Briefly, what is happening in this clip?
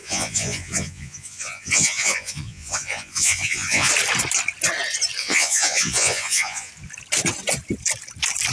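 Water splashing and trickling at the side of a small outrigger canoe as a hooked fish is lifted out on a nylon hand line, with many short knocks and clicks from the line and fish being handled in the wooden hull.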